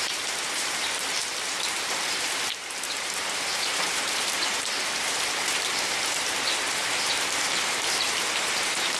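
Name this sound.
rain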